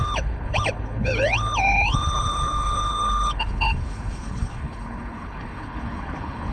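Minelab Vanquish metal detector giving target tones as the coil swings over a buried metal object: several quick tones that rise and fall, then a tone that slides up in pitch and holds steady for about a second and a half. A few short high beeps follow about three and a half seconds in.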